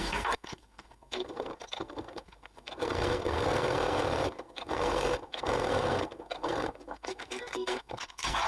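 Domestic electric sewing machine running in several short stretches as it topstitches fabric along a zip edge.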